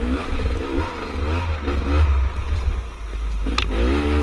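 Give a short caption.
Dirt bike engine revving up and down as it is ridden along a trail, with wind buffeting the microphone.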